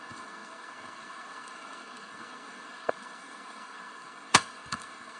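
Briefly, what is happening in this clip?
Axe chopping wood: four sharp strikes at uneven spacing.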